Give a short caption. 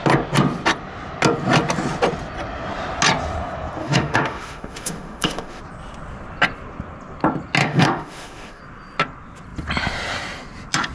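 A steel wrench clinking on bolts and knocking against the grain pump's sheet-metal housing as the bearing flange bolts are worked loose and tightened: irregular sharp metallic clicks and taps, some in quick clusters.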